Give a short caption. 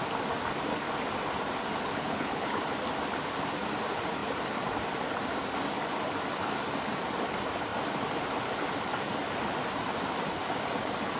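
Water running in a steady, even rush, the sound of a thin stream of liquid pouring and splashing.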